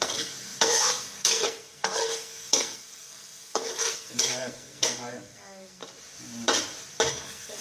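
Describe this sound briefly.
Metal spatula scraping and knocking against a wok in quick, irregular strokes while stir-frying chopped pork and garlic, with a steady sizzle underneath.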